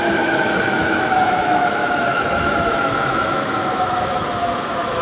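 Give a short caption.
A JR East Takasaki Line electric commuter train pulling into the platform and braking to a stop: rumbling wheels on rail under a whine from the traction motors that falls steadily in pitch as the train slows.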